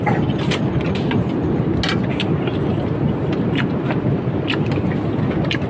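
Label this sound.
spoon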